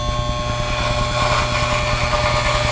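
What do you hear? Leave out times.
Electric hair clippers buzzing steadily while shaving a man's head down to a buzz cut.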